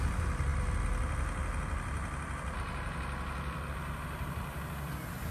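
Heavy wheeled tractor's diesel engine running steadily under load while wading through deep muddy water.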